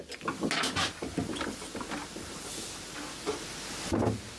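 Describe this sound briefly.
Handling noises as wires and a wooden spark-gap stand are moved: scattered clicks and knocks.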